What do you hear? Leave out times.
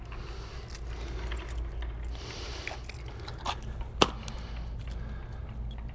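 Metal clanks and clicks from a truck's side toolbox lid being shut and its chrome paddle latch being worked.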